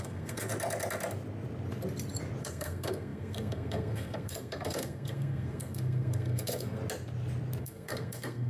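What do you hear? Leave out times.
Metal clinks and clicks of spanners, nuts and washers being fitted to a go-kart's rear bar mount, with two runs of rapid clicking from a ratchet spanner turning a nut.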